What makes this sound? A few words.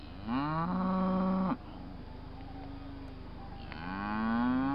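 cow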